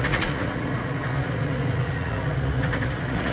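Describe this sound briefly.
Mercedes-Benz Citaro city bus idling at a stop, its engine giving a steady low hum.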